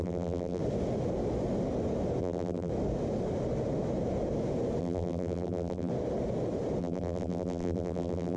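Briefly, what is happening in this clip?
Loud, low, steady rush of whitewater river rapids pouring over a standing river wave.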